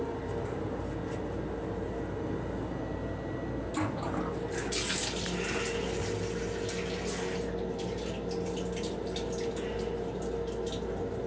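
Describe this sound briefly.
Steady hum of an M7 railcar throughout.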